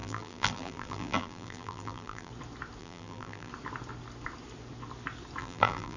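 A wooden spoon stirs a thick roux as milk is worked in, in a stainless steel pot. The stirring is faint, with a few short sharp clicks, most near the start and near the end, over a low steady hum.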